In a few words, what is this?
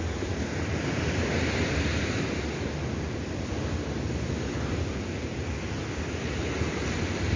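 ocean waves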